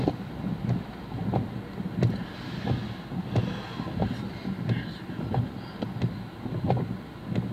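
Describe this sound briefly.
Heavy rain beating on a car's roof and windscreen, heard from inside the stopped car: a dense rush with many irregular sharp drop hits.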